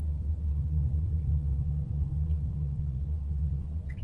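Steady low hum of room tone with no distinct sounds on top of it.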